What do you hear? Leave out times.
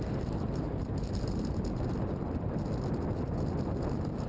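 Steady wind rush and road rattle on a moving bicycle's onboard camera microphone.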